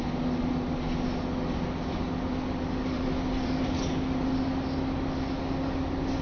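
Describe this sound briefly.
A 1998 Jelcz 120M city bus under way, heard from inside the passenger saloon.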